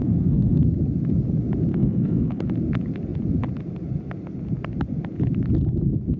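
Wind rumbling on the microphone over floodwater running down the street, with scattered light ticks of raindrops striking close by.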